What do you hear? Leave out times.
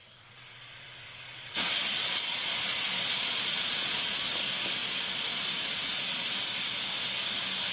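Homemade rocket-candy smoke bomb (potassium nitrate and sugar) being lit: a few sharp clicks.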